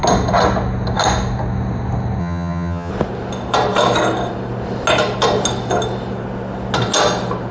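Lengths of 3/4-inch steel tubing being set into a fixture on a steel welding table, clinking and knocking against the table top and stops in short clusters of light metallic taps.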